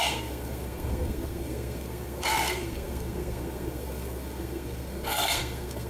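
A spoon scraping and tapping as it serves chicken and vegetable filling out of the cooking pan: three brief scrapes, a few seconds apart, over a faint low hum.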